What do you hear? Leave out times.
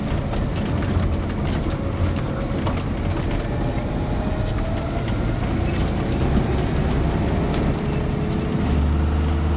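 Kenworth K108E logging truck's 615-horsepower diesel engine pulling on the road, heard from inside the cab as a heavy low drone whose pitch rises and falls as it works through the gears of its 18-speed manual gearbox.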